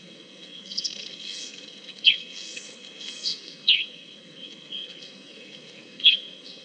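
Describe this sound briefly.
Wild songbirds chirping.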